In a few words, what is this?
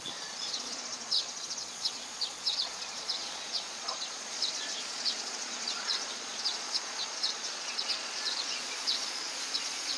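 bird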